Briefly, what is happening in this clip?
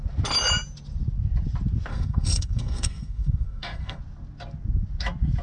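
Metal hand tools clinking, tapping and scraping against the rear wheel hub and brake parts, with several sharp ringing metallic clinks.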